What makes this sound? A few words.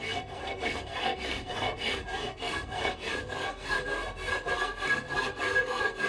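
hacksaw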